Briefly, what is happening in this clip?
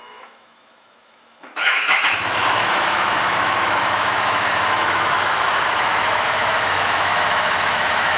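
Harley-Davidson Street Rod 750's liquid-cooled V-twin engine: after a click and a faint whine as the ignition is switched on.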